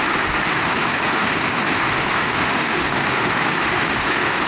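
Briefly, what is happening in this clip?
Heavy rain falling steadily, a dense even hiss dotted with many sharp individual drop impacts.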